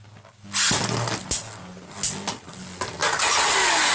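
Beyblade Burst spinning tops in a plastic stadium: sharp clattering knocks from about a second in, then from about three seconds in a loud steady whirring rattle. This is a top spinning against the plastic in the stadium's pocket: Bushin Ashura has knocked itself out.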